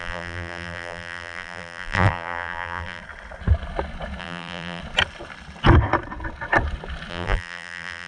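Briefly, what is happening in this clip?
Underwater sound heard through a submerged camera: a dull, muffled wash of moving water, broken by several sharp knocks and bumps.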